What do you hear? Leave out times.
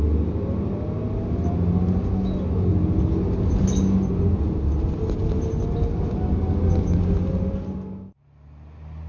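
A diesel city bus accelerating.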